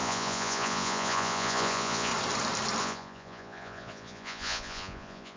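Laundry-sink faucet running full, water pouring steadily into the basin, then shut off abruptly about three seconds in. Soft handling noises follow, with a short knock at the very end.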